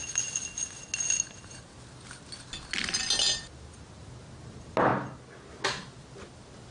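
Metal sewing pins clinking and jingling in a small ceramic bowl, then a quick rattling pour as the pins spill out onto a sandwich. A single loud knock follows a little past the middle, with a smaller one about a second later.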